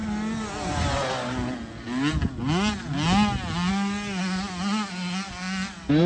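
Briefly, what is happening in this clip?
Motocross dirt bike engine revving hard and easing off over and over as it is ridden, its pitch rising and falling repeatedly.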